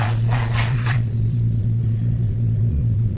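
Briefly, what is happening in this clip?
Steady low hum of room noise.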